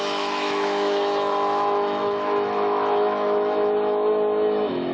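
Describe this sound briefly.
Ford XY Falcon drag car making a full-throttle quarter-mile pass.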